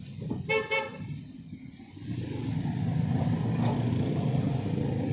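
A vehicle horn toots twice in quick succession about a second in, over street noise. About two seconds in, a steady low rush of noise swells up and holds.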